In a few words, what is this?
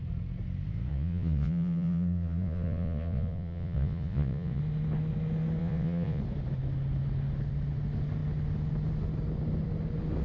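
motorcycle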